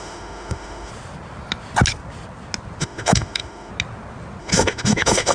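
Knife spine scraped down a ferrocerium rod to throw sparks onto tinder and light a fire. There are two sharp strikes about a second apart in the middle, a few light ticks, then a quick run of scrapes near the end.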